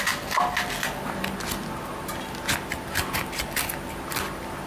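Small knife slicing through a green chilli held in the hand over a glass bowl: a string of sharp, irregular clicks as the blade cuts.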